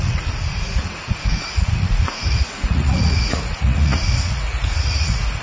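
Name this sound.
insects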